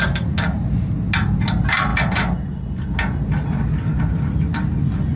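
Sharp clinks and knocks of metal tools and parts being handled, about eight of them in the first three seconds, some ringing briefly, over a steady low rumble.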